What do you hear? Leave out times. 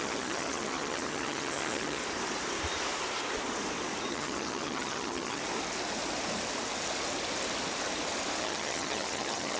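River water flowing with a steady, even rushing.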